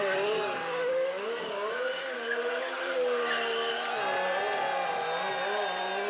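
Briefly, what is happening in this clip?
Ferrari Formula 1 car's engine revving hard, its pitch swinging up and down without a break as the car spins donuts, with tyres squealing and skidding.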